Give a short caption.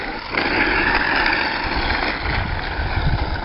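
LRP S10 Blast BX electric RC buggy driving and passing close by: motor whine rising and falling in pitch as it passes, with tyre noise on gravel and tarmac.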